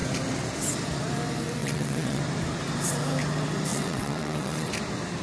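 A steady low hum, like distant traffic or running machinery, with light footsteps on paving about once a second.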